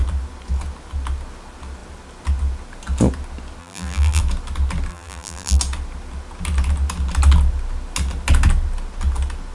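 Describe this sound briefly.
Typing on a PC computer keyboard: runs of keystroke clicks with short pauses between them.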